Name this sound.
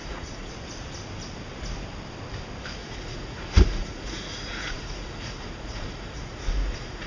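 ambience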